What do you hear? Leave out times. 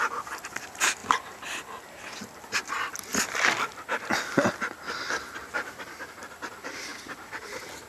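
A dog panting close up, in uneven breaths.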